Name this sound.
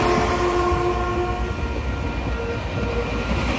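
train horn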